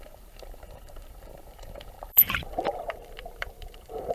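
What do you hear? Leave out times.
Muffled underwater sound picked up by a submerged camera: water sloshing and gurgling around it as the snorkeler swims.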